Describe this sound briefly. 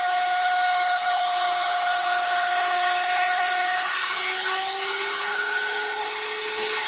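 A few knocks.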